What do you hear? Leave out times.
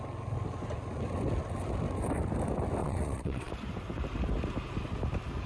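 Motor vehicle engine running steadily under wind rush.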